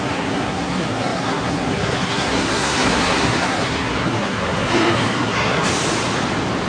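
Steady assembly-plant ambience: a continuous mix of machinery noise and hiss on the factory floor, with two swells of hissing about two and a half and five and a half seconds in.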